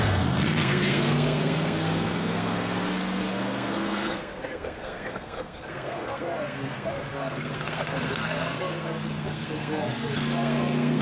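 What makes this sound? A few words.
race car engine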